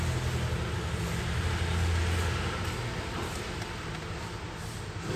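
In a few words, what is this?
traffic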